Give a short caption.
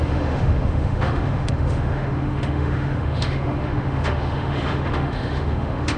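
Steady low engine drone.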